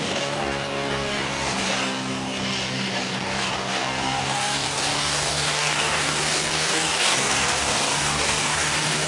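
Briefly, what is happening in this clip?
Motorcycle engine running hard, its pitch climbing and dropping several times as it accelerates, shifts gear and slows for corners, under a steady rush of wind over the microphone.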